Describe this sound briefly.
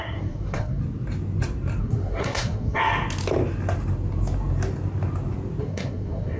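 Scattered small clicks and knocks of metal and plastic as a laptop's 2.5-inch hard drive is unscrewed and slid out of its bay, with a couple of short squeaks. A steady low hum runs underneath.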